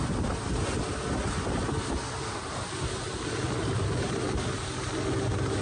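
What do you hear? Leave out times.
Motorboat running at cruising speed: a steady engine drone under the rush of wind buffeting the microphone and water along the hull.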